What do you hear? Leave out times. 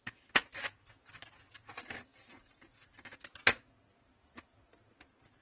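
Light metallic clicks and clinks of small tin-soldered jewellery pieces being handled and set down on a tray, coming in short clusters with pauses between.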